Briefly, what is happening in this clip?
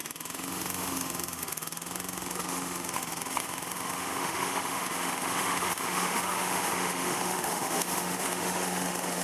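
Gasoline walk-behind push mower engine running.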